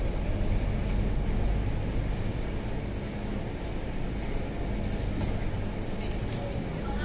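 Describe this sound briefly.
Scania N320 city bus's diesel engine running steadily while the bus drives along, heard inside the cabin as a steady low drone, with occasional sharp clicks from inside the bus.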